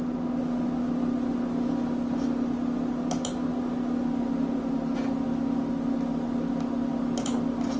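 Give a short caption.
A few computer mouse clicks, some single and some in quick pairs, spread through the stretch over a steady low hum.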